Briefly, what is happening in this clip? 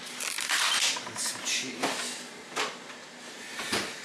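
Clicks, knocks and crinkly rustles of plastic food packets being taken from a fridge and set down on a kitchen worktop.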